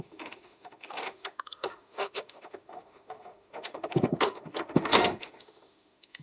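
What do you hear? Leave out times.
Irregular clicking and rustling of hands handling the fan motor's cable and plastic parts inside a mini split indoor unit.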